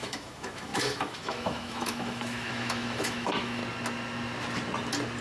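Scattered clicks and knocks of a clip puller prying plastic wiring-harness clips in a car's engine bay, the loudest about a second in. A faint steady hum runs underneath.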